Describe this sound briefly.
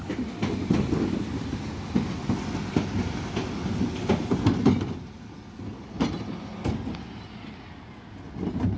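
Rear-loading bin lorry (Mercedes Econic) with Terberg bin lifter and compactor working: engine and hydraulics running, with metallic clanks and rattles.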